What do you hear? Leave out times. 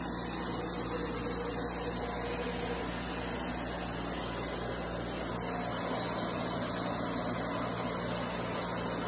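Wood-Mizer portable band sawmill running as it saws a log: the electric motor and band blade give a steady whir and hiss, with a constant hum underneath.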